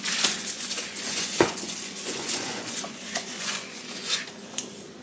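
Packaging being handled and rustled, with scattered small clicks and taps and one sharper tap about one and a half seconds in.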